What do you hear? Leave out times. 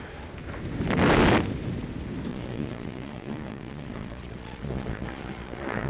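Wind rushing over a skier's body-worn camera microphone during a downhill run, broken by loud scraping rushes of ski edges skidding on packed snow as the skier turns.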